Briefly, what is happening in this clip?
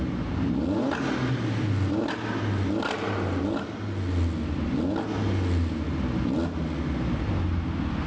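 Turbocharged 1.8-litre four-cylinder of a modified Skoda Octavia vRS Mk1, with a hybrid turbo and aftermarket exhaust, being revved repeatedly while stationary in a concrete underpass.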